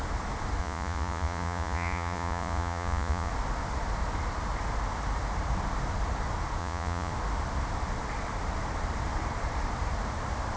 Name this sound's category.
Soundscapes > Nature